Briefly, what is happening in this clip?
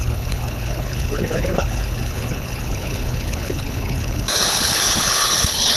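Compressed air hissing steadily from an air line, with brief breaks, as a car radiator is pressurised for an underwater leak test.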